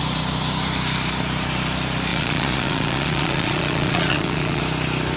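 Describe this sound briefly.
Small air-cooled engine of a walk-behind concrete power trowel running steadily under load as its blades float the fresh concrete slab, with a constant hiss over the engine's drone.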